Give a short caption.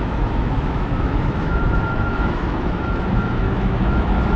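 Steady rumble of city traffic.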